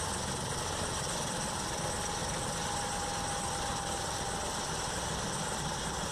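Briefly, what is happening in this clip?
MBB Bo 105 helicopter running on the ground with its four-blade main rotor turning, driven by twin Allison 250 turboshaft engines. A steady turbine whine is heard over rotor and exhaust noise, drifting slightly lower in pitch and easing a little in level.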